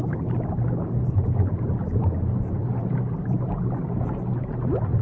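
Subliminal affirmation audio: a steady low drone, the track's delta-wave frequency layer, under a dense, muffled wash of noise, with a brief rising sweep about four and a half seconds in.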